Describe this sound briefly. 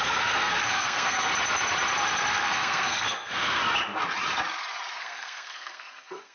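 Electric drill driving a hole saw through a wooden panel: a click.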